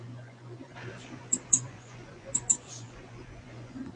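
Two pairs of faint computer mouse clicks, about a second apart, over near silence.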